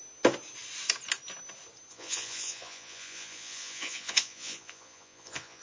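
Wheelock WS-24VDC fire alarm strobe running on its own: a thin, steady high-pitched whine from its charging circuit that bends in pitch briefly a few times as the strobe fires at a slow rate, with scattered sharp clicks.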